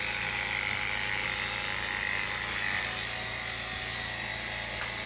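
Handheld electric horse clippers running with a steady buzzing whine as they clip a pony's head. The whine fades a little about two and a half seconds in, and a few sharp clicks come near the end.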